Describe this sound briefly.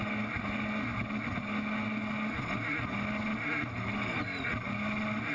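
2007 Sea-Doo RXT personal watercraft running flat out at race speed, its engine note steady but dropping in and out as the hull skips over the chop, over a constant rush of water and spray.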